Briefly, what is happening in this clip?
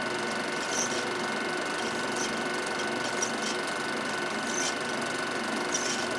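Home-movie film projector running.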